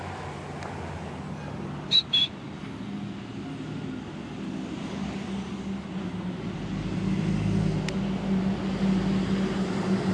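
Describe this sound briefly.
Road traffic.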